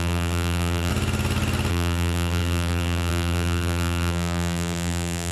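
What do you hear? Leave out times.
Schramm Pneumapower 35-H gas-engine air compressor starting.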